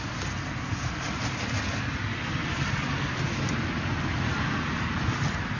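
Steady road traffic noise from a nearby busy road: a constant low rumble and hiss of passing cars.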